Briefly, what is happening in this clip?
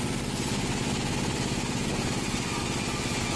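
Band sawmill's engine running steadily with an even rhythm, the saw idling between cuts rather than cutting wood.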